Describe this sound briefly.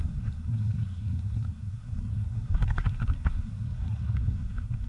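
Steady low rumble of a car's engine and tyres heard from inside the cabin while driving.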